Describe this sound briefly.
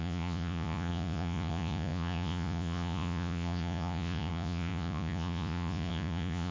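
Aquarium pump or filter running with a steady low hum, with water pouring and trickling into the tank.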